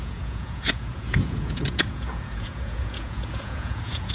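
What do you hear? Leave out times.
Small whittling knife cutting into a wooden spoon blank, notching where the handle begins: a run of short, scattered scraping cuts and clicks as the blade bites the wood.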